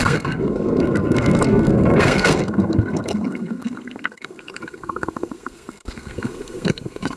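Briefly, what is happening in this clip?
A camera going into the sea and recording underwater.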